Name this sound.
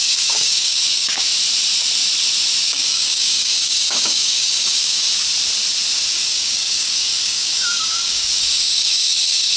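insects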